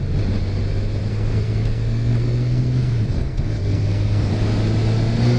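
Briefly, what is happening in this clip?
Honda CB1000R's inline-four engine heard from the rider's seat under way.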